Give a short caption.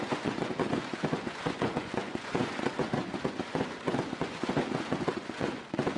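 Aerial fireworks display.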